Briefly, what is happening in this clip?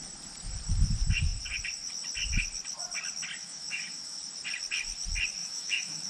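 Insects, crickets by the sound of it, trilling steadily on one high note.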